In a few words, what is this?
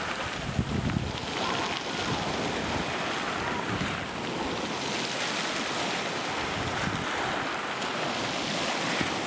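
ocean waves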